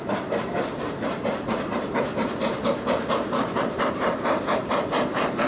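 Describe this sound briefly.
Steam locomotive working hard under power as it hauls a passenger train, its chimney exhaust beating in a quick, even rhythm with a hiss of steam. It grows steadily louder as it approaches.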